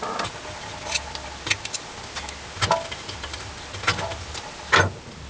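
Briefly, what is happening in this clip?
Soft scraping and metal clinks and knocks as a finned cylinder barrel is handled and set against the crankcase of an Adler MB250 two-stroke twin engine, with one louder knock late on.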